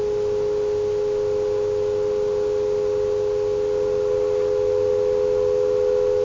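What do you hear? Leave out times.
Steady test tone from a Uniden 2020 HF transceiver's audio output, produced by a signal generator's signal being received: two close tones in the mid-range, with faint receiver hiss behind them.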